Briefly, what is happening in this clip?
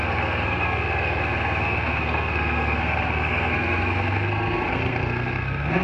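Ford 7.3 L Power Stroke V8 turbo-diesel running at a steady idle through twin vertical exhaust stacks.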